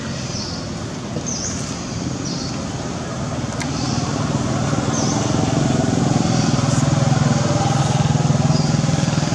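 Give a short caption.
A steady low motor hum under a noisy haze.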